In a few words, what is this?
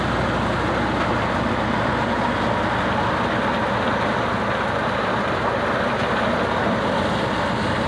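maize sheller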